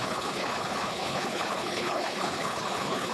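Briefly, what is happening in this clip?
Steady, even background noise of a fan-like machine running, with a faint steady hum in it and no distinct knocks or clicks.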